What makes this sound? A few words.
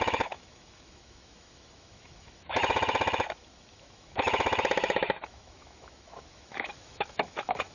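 replica rifle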